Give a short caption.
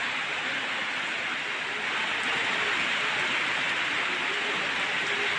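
A rain downpour falling on wet ground and puddles: a steady, even hiss with no let-up.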